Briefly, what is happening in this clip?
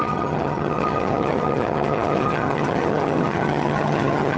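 Narrow-gauge steam locomotive and its passenger cars approaching and passing close by on the track, growing steadily louder.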